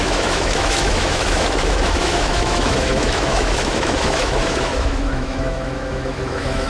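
Honda 90 four-stroke outboard motor running under way, its low drone mixed with the rush and splash of the hull and wake through the water. The hiss of the water eases in the second half.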